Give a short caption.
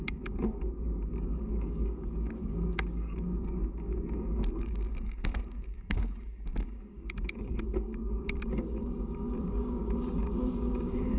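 Ride-along mountain-bike noise: a steady low rumble of wind on the microphone and knobby tyres rolling over tarmac and dirt, with frequent clicks and rattles from the bike.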